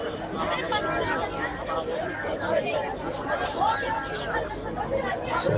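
Background chatter of several people talking at once, no one voice standing out.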